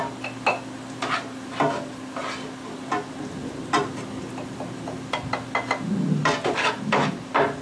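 Metal tongs clicking and scraping against a skillet and plate as cooked asparagus spears are lifted out of the pan, a run of irregular clicks and clinks over a faint steady hum.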